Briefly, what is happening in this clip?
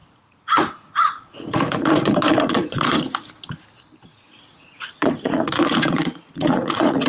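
Coffee can with rocks inside rolling across wooden deck boards, the rocks clattering against the can as it rolls. The clatter comes in two long runs of rapid knocks with a short pause between them.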